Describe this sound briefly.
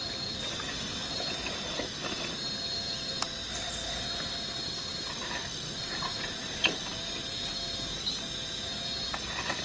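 Electric hydraulic pump of a scale RC hydraulic excavator whining steadily with high tones, a lower tone coming and going as its Primacon control valves are worked to dig. A few sharp clicks of the bucket and stones are heard over it.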